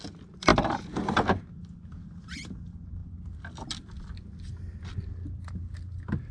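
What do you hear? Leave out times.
Small boat's engine idling with a steady low hum, under scattered clinks and knocks of gear being handled on deck.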